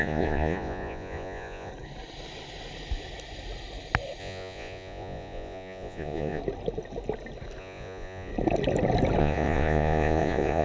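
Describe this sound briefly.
Scuba diver's regulator breathing, heard underwater.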